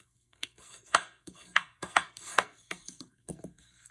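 Cardstock card base being folded along its score line and the fold pressed flat on the table: about six short, sharp swipes and taps, the first of them the loudest.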